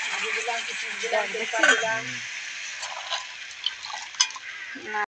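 Steady sizzling hiss of food cooking on a gas stove, with a few light clicks as cashews and raisins are tipped into a pot of milk and rice.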